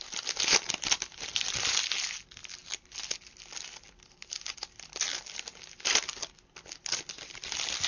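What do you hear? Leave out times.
Foil wrappers of Donruss basketball trading-card packs crinkling and being torn open by hand, in irregular bursts.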